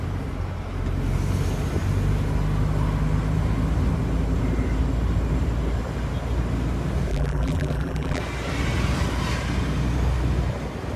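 DAF truck engine running under load while driving, heard inside the cab as a steady low hum. The automated gearbox changes up a gear partway through.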